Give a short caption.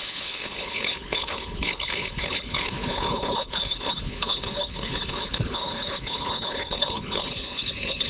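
Woodworking machinery: a steady machine hum as a block of wood is cut on a bandsaw.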